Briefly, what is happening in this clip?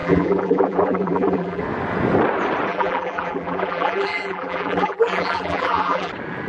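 Wind rushing over the microphone of a camera carried at speed, a loud, dense noise.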